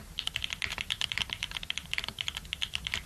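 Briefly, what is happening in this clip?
Typing on a foamless Mode 65 mechanical keyboard with relubed Gateron Oil King linear switches, an isolated top-mounted carbon fiber plate and GMK ABS keycaps. A single keystroke comes first.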